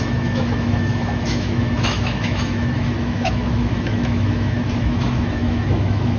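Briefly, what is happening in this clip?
Steady low mechanical hum of commercial kitchen machinery, with a faint steady high whine above it. A few light clicks and clinks are scattered through it.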